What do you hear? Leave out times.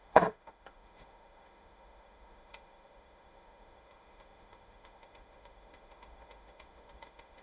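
Parts of a mixer grinder motor being fitted together by hand.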